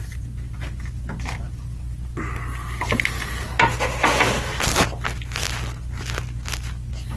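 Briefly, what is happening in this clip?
Steel timing chain links clicking and rattling against the sprockets and guides as a hand pulls and flexes a newly installed timing chain on a GM 3.6 V6. A few sharp clicks.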